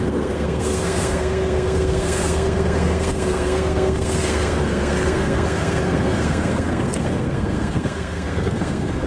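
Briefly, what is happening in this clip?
Small outboard motor on an inflatable dinghy running steadily under way, with wind buffeting the microphone.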